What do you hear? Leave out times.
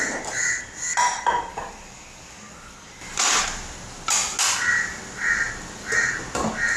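A crow cawing in runs of short, quickly repeated calls, mixed with clinks and knocks of a saucepan and its glass lid being handled on a countertop.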